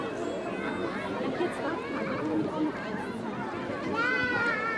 Neu-Ulm, Deutschland - Summer Kids
A small Lake where kids and people are playing and chilling
Neu-Ulm, Germany, August 2012